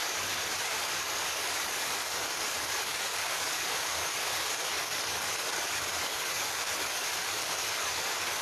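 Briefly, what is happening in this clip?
Waterfall's steady rushing hiss, heard from across the valley.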